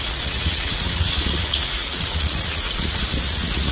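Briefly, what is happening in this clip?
Pork belly sizzling on a grill pan: a steady frying hiss.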